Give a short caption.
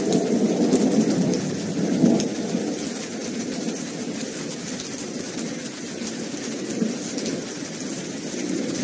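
Steady rain with rolling thunder.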